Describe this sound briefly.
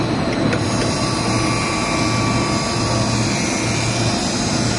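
A PVC foam board extrusion line running: a steady mechanical hum and whir with several held low tones and a few light clicks.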